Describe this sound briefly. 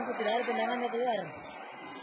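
Several people's voices calling out and chattering, the words unclear.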